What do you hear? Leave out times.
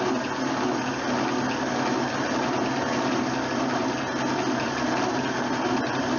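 Electric stand mixer running steadily, its balloon whisk beating cold whipping cream in a stainless steel bowl as the cream stiffens into whipped cream.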